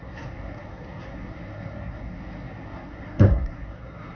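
An oak log set down with one heavy thump about three and a half seconds in, over a steady low mechanical hum.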